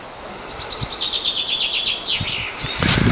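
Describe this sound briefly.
A songbird singing a rapid, high trill that ends in a quick falling note, over faint outdoor background.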